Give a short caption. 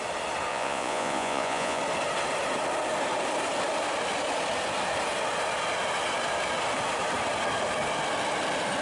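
M62 diesel locomotive, two-stroke V12, passing close, with a long train of tank wagons rolling by behind it and its wheels clattering over the rail joints.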